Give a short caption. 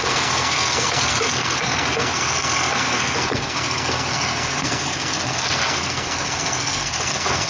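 Iveco side-loader garbage truck's diesel engine running as it pulls up close, growing louder.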